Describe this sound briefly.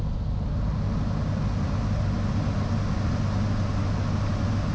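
Luscombe Observer light aircraft's engine and propeller droning steadily in flight, with rushing wind over the microphone. The wind hiss swells and fades several times.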